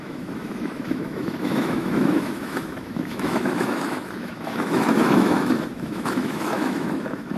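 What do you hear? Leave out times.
Alpine skis scraping and carving over packed, cut-up piste snow in linked turns.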